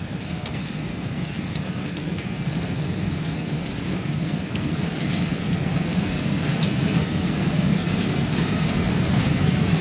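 Hail and heavy rain pelting a yard and garden plants: a steady hiss with scattered sharp ticks of hailstones, growing gradually louder.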